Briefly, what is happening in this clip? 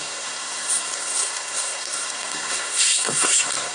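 Fingers handling a tube fly and its tying thread at the vise.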